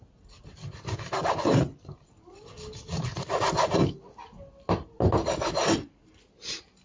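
Large kitchen knife slicing through cooked skirt steak, the blade sawing back and forth and scraping on a wooden chopping board. The strokes come in a series of short bouts with brief pauses between them.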